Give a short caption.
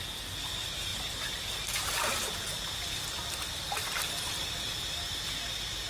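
Water splashing and trickling as young macaques swim and wrestle in a shallow pool.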